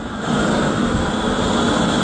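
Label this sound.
propane torch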